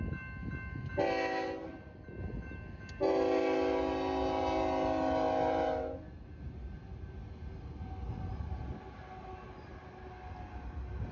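A grade-crossing bell dings rapidly, then a BNSF diesel locomotive's multi-chime air horn gives a short blast about one and a half seconds in and a long blast of about three seconds. After the horn stops, the locomotive and double-stack container cars rumble past.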